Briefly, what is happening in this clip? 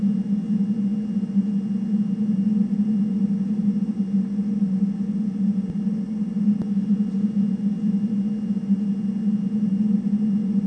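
A steady low hum with a faint thin high whine above it, the ambient drone of a spacecraft interior in a film soundtrack; it holds unchanged throughout.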